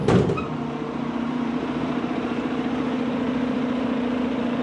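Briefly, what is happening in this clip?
Mack LR garbage truck's diesel engine idling while recyclables are tipped by hand from a cart and tubs into the steel front-loading can on its forks: a long run of rattling, clanking impacts of bottles, cans and paper hitting the metal.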